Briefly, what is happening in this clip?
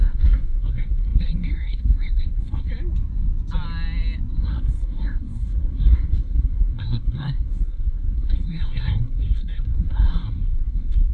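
Steady low drone of engine and road noise heard inside the cab of a moving truck.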